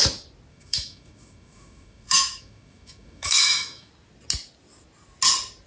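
Kizer Sheepdog XL Titanium button-lock folding knife being flicked open and shut: five sharp metallic clicks with a short ring, three of them loud. Each loud one is the "tink" of the blade snapping fully open against its stop.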